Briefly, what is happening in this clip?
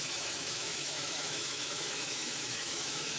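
Steam locomotive standing with a steady hiss of escaping steam and a low, even hum underneath.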